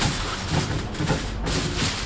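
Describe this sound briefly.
Aluminium cooking foil crinkling and crackling as gloved hands spread and press a sheet of it over a large round pan.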